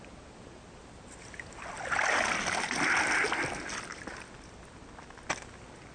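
Water splashing and streaming off a wire-mesh keepnet full of small fish as it is pulled up out of the river, swelling for about two seconds and then dying away. A single short click follows a second or so later.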